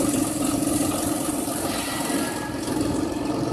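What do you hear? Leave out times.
Pulian JWS 260 stainless-steel processing machine running with a rattling mechanical sound while dried plant material is fed into its hopper.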